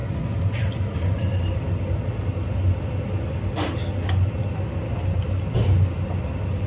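A steady low rumble under a pot of rice boiling hard in broth, stirred with a wooden spoon that knocks lightly against the pot about three times.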